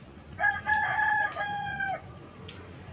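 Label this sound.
rooster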